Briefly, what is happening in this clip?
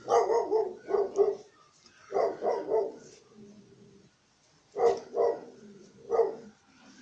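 Šarplaninac (Yugoslavian shepherd dog) puppy barking in short play yaps, several quick clusters of two to four barks with brief pauses between.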